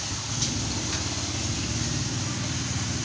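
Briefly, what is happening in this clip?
Steady low mechanical hum, with a couple of faint clicks.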